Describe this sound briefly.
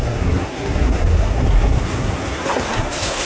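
Wind buffeting the microphone in two low rumbling gusts over the steady rush of a shallow stream.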